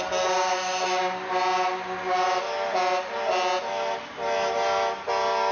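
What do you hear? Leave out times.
Truck air horns blowing, several pitches sounding together as a chord: a run of short toots.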